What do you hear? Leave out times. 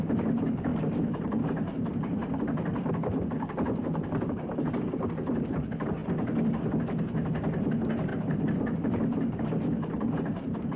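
A steam ferry's two-cylinder compound horizontal reciprocating engine, built 1882, running under way with a steady, dense rumble, heard from an old vinyl record.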